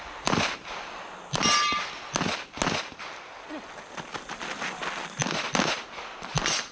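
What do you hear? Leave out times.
Semi-automatic pistol gunfire during a USPSA Limited-division stage run: many sharp shots, mostly in quick pairs and short strings.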